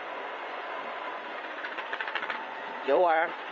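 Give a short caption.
Rally car at speed on a hill climb, heard from inside its stripped, roll-caged cabin: a steady drone of engine and road noise, with two short voice calls of pace notes cutting through it.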